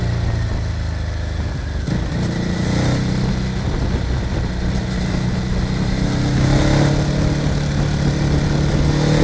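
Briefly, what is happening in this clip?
Motorcycle engine running under way, its pitch climbing and dropping several times as it accelerates and shifts gears, with wind rushing over the microphone.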